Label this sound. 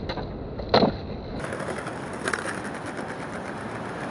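skateboard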